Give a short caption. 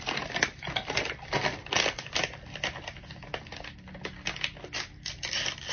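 Plastic treat pouch crinkling and crackling in the hands as it is handled and opened, an irregular run of sharp crackles.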